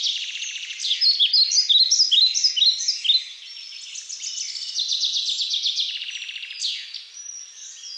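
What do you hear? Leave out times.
Small songbirds calling.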